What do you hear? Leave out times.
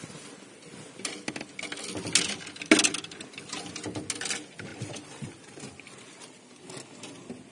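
Rustling and scattered irregular knocks and clicks as someone shifts about among clothes and bags in a cramped wardrobe, with the phone rubbing and bumping against them.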